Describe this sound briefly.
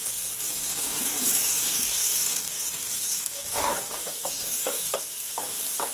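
Breaded cutlets sizzling steadily in butter in a skillet.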